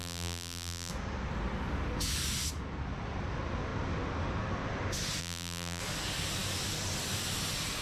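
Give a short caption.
Paint spray gun hissing as it sprays clear coat onto a car bumper, over a steady low rumble.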